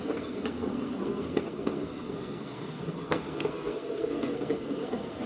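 Hattons OO gauge Andrew Barclay 0-4-0 saddle tank model locomotive running along the track: a steady motor hum with irregular clicks from the wheels on the rails, the sharpest click about three and a half seconds in.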